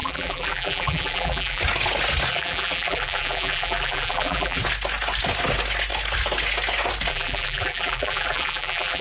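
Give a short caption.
Chicken frying in hot oil, a dense crackle and sizzle.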